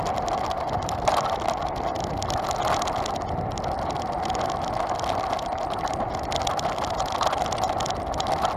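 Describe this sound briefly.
Mountain bike rolling along a rough dirt forest trail, picked up by a camera mounted on the bike.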